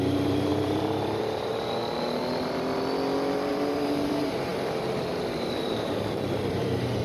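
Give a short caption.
Motorcycle engine running under changing throttle, its pitch rising and falling again and again as the bike accelerates and eases off through a run of curves, with steady wind noise underneath.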